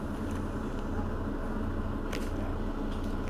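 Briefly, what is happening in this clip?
Mercedes-Benz Citaro Facelift city bus engine idling steadily while the bus is stationary, with a few faint clicks.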